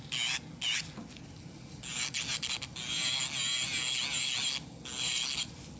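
Electric nail drill with a smoothing bit buffing an acrylic nail: a couple of short rasping touches in the first second, then a high whine that wavers in pitch for about three seconds as the bit runs over the nail, and one more short touch near the end.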